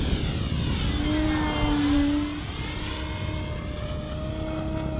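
Electric motor and propeller of an E-flite Extra 300 3D RC plane, a steady buzzing whine that passes close by, loudest in the first half, with wind rumbling on the microphone underneath.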